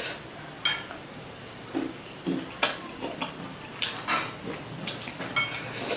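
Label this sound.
chopsticks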